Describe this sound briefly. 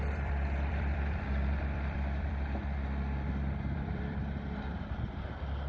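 Diesel engine of a 2005 Bobcat T300 compact track loader starting.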